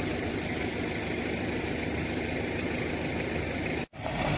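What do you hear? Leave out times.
Steady outdoor engine-like rumble and hiss.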